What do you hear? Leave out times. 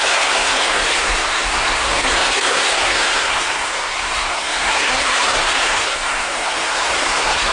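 Small sea waves washing onto a rocky shore.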